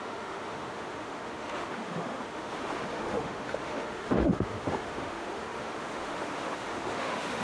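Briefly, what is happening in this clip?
Shallow river water rushing and splashing around a packraft drifting through rocky riffles, growing louder as the water gets rougher.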